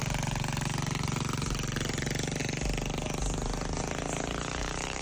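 Mini bike's small single-cylinder engine revving as the bike pulls away, its sound fading as it rides off.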